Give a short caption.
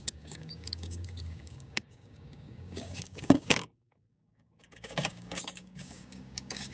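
Plastic clicks and rustling as a Subaru's green test connectors are handled and plugged together under the dashboard, with some jingling of keys, over the low steady hum of the heater blower.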